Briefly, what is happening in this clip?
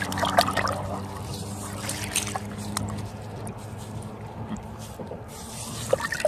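A hand working in wet mud and muddy water in a dug hole: squelching, sloshing and dripping, with several sharper splashes.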